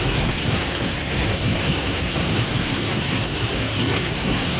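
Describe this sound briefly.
Heavy rain beating on a car's windshield and roof, heard from inside the cabin as a steady, dense hiss.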